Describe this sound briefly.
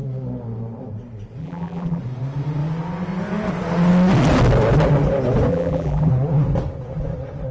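Rally car passing at speed on a stage: the engine note climbs and drops several times as it comes near under hard acceleration.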